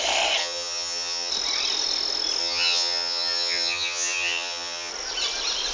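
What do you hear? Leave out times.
Insects keeping up a steady, thin high-pitched drone, with a few short bird chirps.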